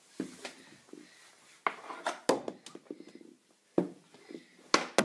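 Plastic mini hockey stick striking a small ball and the hardwood floor: several sharp clacks, most of them in the second half. A child's voice makes short sounds between the hits.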